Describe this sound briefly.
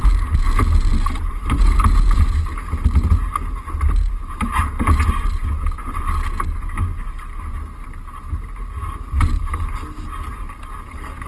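Wind buffeting the microphone as a loud, uneven low rumble, with scattered knocks and a steady high hum underneath.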